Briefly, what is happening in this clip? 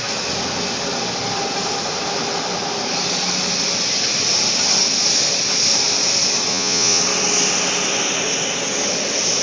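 Column-and-boom welding manipulator running, its carriage and boom travelling on the column and rail. The drive gives a steady high whine with a few clunks and short squeals.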